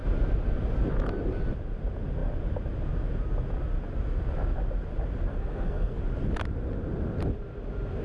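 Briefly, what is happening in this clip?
Airflow rushing over the camera microphone of a rigid-wing hang glider in flight, a steady loud rush with a thin tone that slowly wavers in pitch. A few sharp clicks break through now and then.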